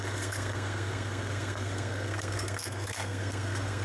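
Light metallic clinks and crinkling of a plastic blister card as a buzzbait in its package is handled, with a couple of sharper clicks about two and a half seconds in. A steady low machine hum runs underneath.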